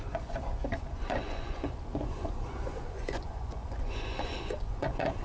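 Scattered light clicks and a brief rustle as hands handle the spark plug leads and ignition coil pack in a Mini's engine bay.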